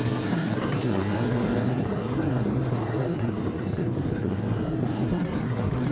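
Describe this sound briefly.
Martin B-26 Marauder's twin Pratt & Whitney R-2800 radial engines running steadily, warmed up.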